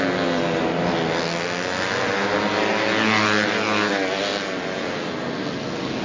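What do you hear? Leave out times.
Several racing motorcycle engines running at high revs. Their pitch rises and falls over and over as the bikes accelerate, shift and pass, with more than one engine heard at once.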